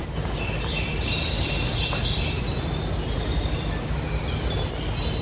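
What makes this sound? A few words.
songbirds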